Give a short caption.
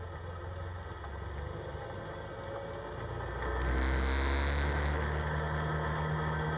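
CFMoto ATV engine pulling away and accelerating on a snowy road: a low rumble that grows steadily louder.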